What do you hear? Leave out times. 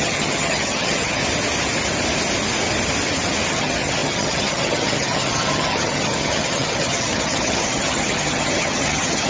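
Swollen floodwater pouring over a low dam and churning through white-water rapids: a steady, unbroken rush of water.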